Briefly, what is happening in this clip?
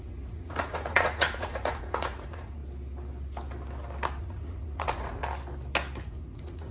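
Small clear plastic drill containers and a plastic storage case being handled: irregular clicks and taps of hard plastic knocking together and against the counter.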